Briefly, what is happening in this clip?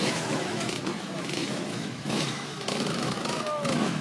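Enduro motorcycle engines revving in short bursts, rising and falling in pitch, as the bikes are ridden over log and tyre obstacles, with knocks and crowd chatter around them.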